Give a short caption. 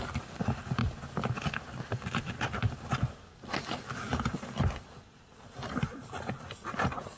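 English Bulldog puppy snuffling and snorting in his sleep.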